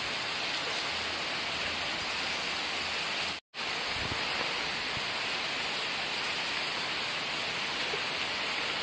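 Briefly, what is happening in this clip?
Heavy rain falling, a steady even hiss with a few louder drops ticking now and then.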